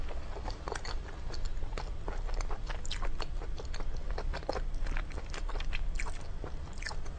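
A person chewing, with many short, sharp clicks and crackles as sea snails in chili sauce are pulled apart and picked from their shells by hand.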